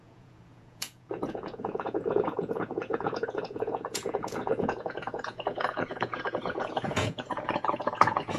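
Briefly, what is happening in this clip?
Water bubbling through a glass percolator bong as a long hit is drawn through it.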